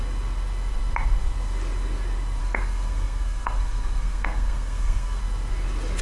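Mouth clicks made close to the microphone: four sharp, separate clicks spaced roughly a second apart.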